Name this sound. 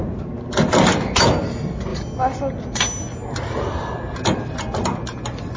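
cable machine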